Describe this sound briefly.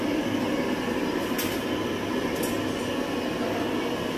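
A steady, even noise with no speech, heaviest in the low-middle range.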